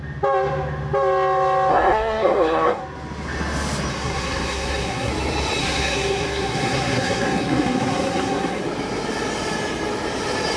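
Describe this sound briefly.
Train's multi-chime air horn sounding a long, a short and a long blast.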